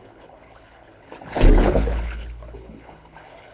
Novigrad, Croatia - square hole
sounds of sea from inside of the square hole
14 July 2013